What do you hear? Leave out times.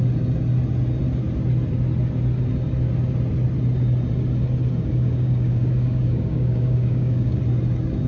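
New Holland TX68 Plus combine harvester, with its 310 hp Iveco engine, running steadily under working load while unloading grain through its auger, heard from inside the cab: a loud, even, low hum.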